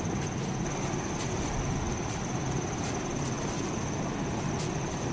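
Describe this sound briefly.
Room tone: a steady low hiss with a constant high-pitched whine and scattered faint clicks.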